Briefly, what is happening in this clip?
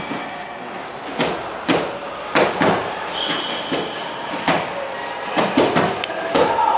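Punches and strikes landing on a padded kick shield.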